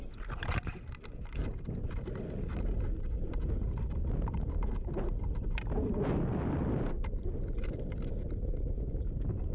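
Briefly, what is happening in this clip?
Wind rushing over the microphone of a model rocket's onboard camera as the rocket falls, with scattered knocks and rattles from the airframe.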